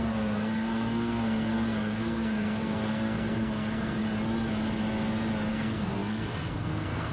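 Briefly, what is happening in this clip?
1980s two-stroke snowmobile engine running under way, its revs rising and falling as the throttle is worked.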